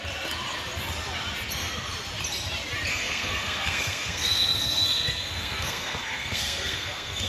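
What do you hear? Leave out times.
Basketball bouncing and sneakers on a hardwood gym floor, with voices echoing in the hall.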